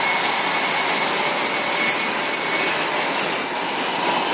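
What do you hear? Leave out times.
Boeing F/A-18 Super Hornet jet engines running as the jets taxi past: a steady, loud rush with high-pitched turbine whines that shift in pitch a couple of times.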